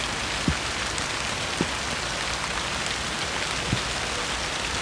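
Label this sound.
rain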